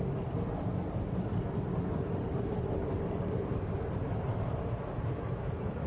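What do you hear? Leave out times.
Black Hills Central Railroad steam train running: a steady rumble and rush with a faint steady tone underneath and no clear beat.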